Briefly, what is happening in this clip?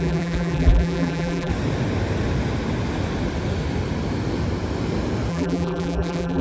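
Wind blowing on the microphone over surf breaking on the shore.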